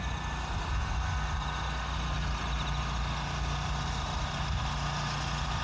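Low, irregular rumble of wind on the microphone over a quiet rural background.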